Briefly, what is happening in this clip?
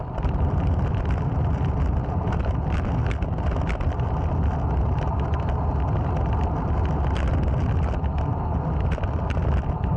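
Wind buffeting the microphone of a camera mounted on a moving road bicycle, a steady heavy rumble, with road noise and many small clicks and rattles from the bike going over the road surface.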